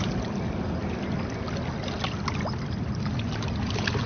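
River water lapping and trickling against the stones of the bank, with scattered faint ticks over a steady low rumble.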